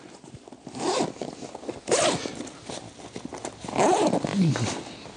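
Zipper of a tactical duffel bag being pulled open in about three rasping strokes.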